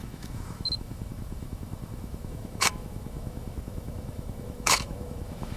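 DSLR shutter firing a two-second exposure: one click as the shutter opens and a second click as it closes two seconds later. A short high beep comes about a second in.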